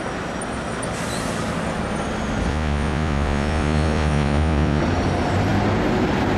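Street traffic noise with the low rumble of a heavy vehicle's engine, growing louder about one and a half to two and a half seconds in and then holding steady.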